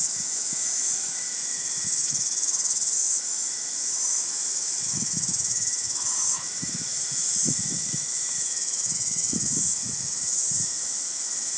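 V911 fixed-pitch RC helicopter in flight: its small electric motor whines on a thin pitch that wavers and dips as the throttle changes. Over it is a loud high hiss that swells and fades about once a second, and wind gusts on the microphone.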